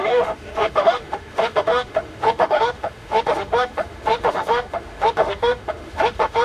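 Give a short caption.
An auctioneer's rapid bid chant in Spanish, calling rising prices in quick succession through a microphone and loudspeaker.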